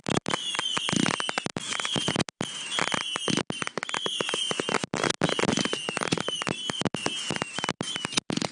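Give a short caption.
Fireworks going off in quick succession: a dense, overlapping run of sharp bangs and crackling with no pause.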